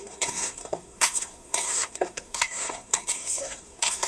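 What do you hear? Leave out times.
Spoon stirring raw fish pieces coated in turmeric, chilli powder and salt in a stainless steel bowl, scraping and clinking against the metal.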